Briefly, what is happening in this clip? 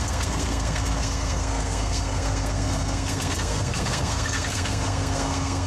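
Inside the cabin of a Scania OmniLink CL94UB city bus under way: its diesel engine drones low, the pitch stepping up and down several times as the bus speeds up and slows. A steady hum runs underneath, with scattered clicks and rattles from the body.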